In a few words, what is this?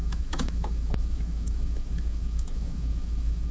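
computer mouse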